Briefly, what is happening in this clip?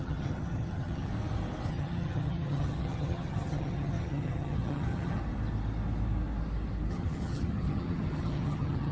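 Steady city road traffic noise: a low rumble of cars, buses and trucks, with a few light clicks.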